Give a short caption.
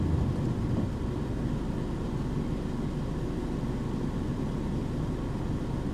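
Nissan Diesel KC-UA460HSN city bus running, a steady engine and road rumble.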